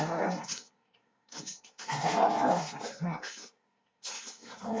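Husky and another dog growling at each other while play-fighting, in three rough bursts of one to two seconds each. This is play growling, not a real fight.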